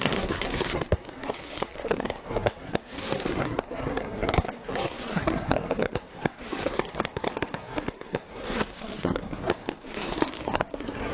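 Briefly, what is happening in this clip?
Spring Wind 'Flowerbed' 100-shot fireworks cake firing shot after shot in quick, unbroken succession, each shot bursting into a shower of stars.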